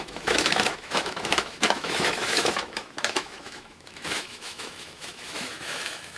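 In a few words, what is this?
paper wrapper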